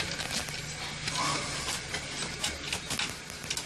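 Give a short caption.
Scattered small clicks, taps and rustles of hands working at a motorcycle's seat mounting bolts.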